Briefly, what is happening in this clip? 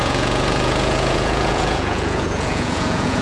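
Go-kart engine running at full throttle. Its pitch climbs several times as it accelerates and drops away between climbs, over a constant rushing noise.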